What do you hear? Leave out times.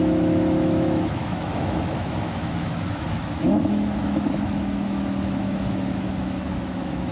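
Audi R8 V10 Spyder's V10 engine with an ASG valved exhaust, running steadily under light throttle.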